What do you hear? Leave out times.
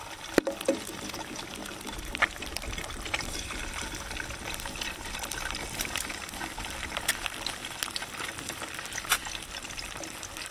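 Quail eggs frying in oil in a hot cast-iron skillet.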